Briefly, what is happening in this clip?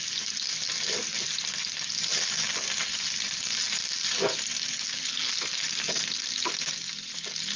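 Chicken drumsticks frying in hot oil in a nonstick pan, sizzling steadily, with scattered clicks and scrapes of a metal spatula turning the pieces.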